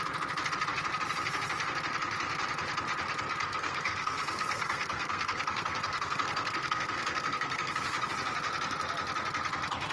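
A fishing boat's engine running steadily as the boat trolls, with a fast, even chugging and a steady high tone above it.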